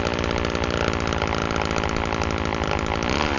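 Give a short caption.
Two-stroke chainsaw engine powering a Cobra chainsaw-driven capstan winch, running steadily with a fast, even beat.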